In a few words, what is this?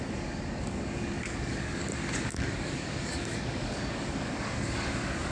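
ambient noise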